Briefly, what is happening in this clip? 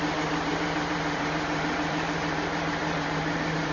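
Mack Econodyne diesel engine of a dump truck idling steadily, a constant low hum.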